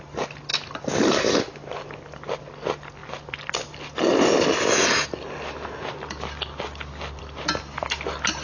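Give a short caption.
Close-miked eating of spicy squid noodles: noodles slurped in irregular bursts.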